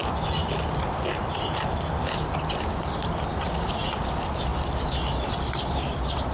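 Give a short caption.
A person chewing crisp raw vegetables and long-bean salad close to the microphone, with many small, scattered crunches, clicks and smacks over a steady background hiss.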